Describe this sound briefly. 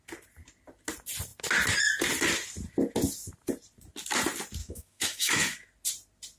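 A playing cat scrambling and pouncing on a laminate floor.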